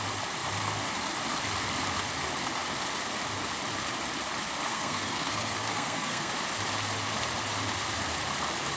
Centrum, Białystok, Polska - fontanna-Ratusz
fontanna przy Ratuszu, Rynek Kościuszki